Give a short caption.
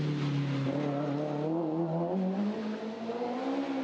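BMW E30 M3 hillclimb race car's engine at racing revs, its note climbing steadily while the car is still distant.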